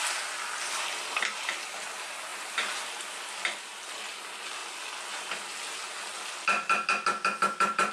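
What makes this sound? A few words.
frying pan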